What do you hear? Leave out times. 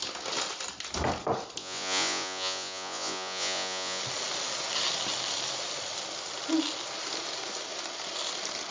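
Plastic bag of rice rustling and being handled.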